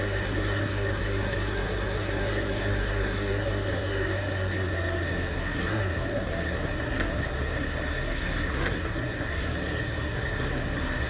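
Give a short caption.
BMW R1200R LC's liquid-cooled boxer twin running under way at a steady cruise, with wind rushing past the helmet camera.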